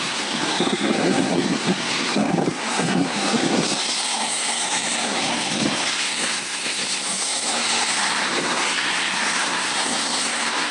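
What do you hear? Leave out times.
Steady road and wind noise of a moving car, tyres hissing on a wet road.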